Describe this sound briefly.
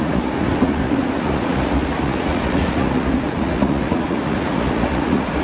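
PKP Intercity passenger coaches rolling past close by: a steady rumble of wheels on the rails.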